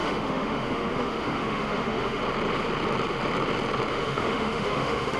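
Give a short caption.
Automatic car wash heard from inside the car: brushes and water spray washing over the windshield and body, a loud steady rushing noise over the low hum of the wash machinery.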